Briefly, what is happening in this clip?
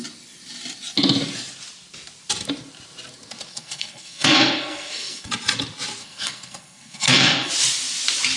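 Knocks and thunks of a plywood cabinet and its lid being handled, the lid swung open and shut on its gas lift strut, with small clatter in between.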